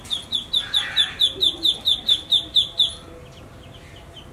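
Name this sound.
animal calls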